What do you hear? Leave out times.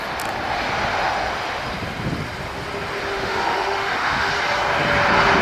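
Jet engines of an Airbus A330 rolling along a wet runway.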